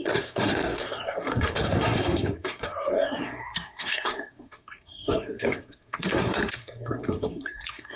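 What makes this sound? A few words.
rooster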